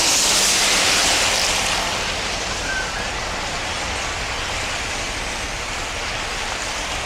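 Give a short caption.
Rush-hour road traffic on a wet street in the rain: a steady low engine rumble under a constant hiss of tyres on wet road.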